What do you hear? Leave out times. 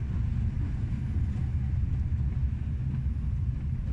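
Passenger carriages of a heritage steam train running on the track, heard from an open carriage window: a steady low rumble of wheels on rail.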